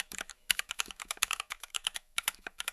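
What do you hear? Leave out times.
Continuous typing on a Red Square Keyrox Classic TKL v2 mechanical keyboard with Gateron Red linear switches, PBT doubleshot keycaps and lubed plate-mount stabilizers: a dense run of keystroke clacks.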